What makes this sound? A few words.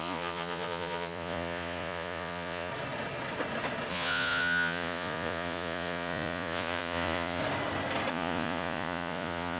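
lorry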